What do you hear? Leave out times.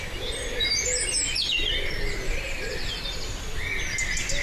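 Birdsong: several birds chirping, with short rapid trills repeating throughout over a faint background hiss.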